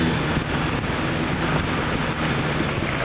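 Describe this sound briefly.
Suzuki Bandit's inline-four engine running steadily at a modest road speed, heard with wind rushing over the helmet-mounted microphone.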